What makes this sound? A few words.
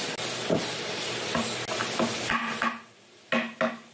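knocking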